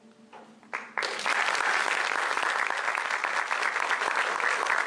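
The last cello note fades away, then an audience starts applauding about a second in and keeps clapping steadily.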